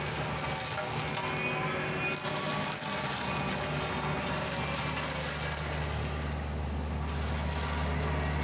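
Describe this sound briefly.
A Kubota KX71 mini excavator's diesel engine running steadily while its hydraulic brush-mulcher head spins with a high whine, crackling and snapping as it shreds scrub and grass.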